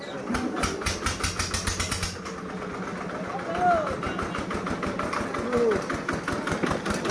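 Butcher's cleaver chopping rapidly on beef against a wooden log block: a fast, even run of knocks from about half a second in, harder at first, then lighter and quicker.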